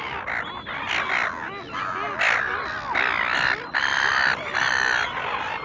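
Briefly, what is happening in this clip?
A flock of silver gulls calling without a break, many harsh squawking calls overlapping one another.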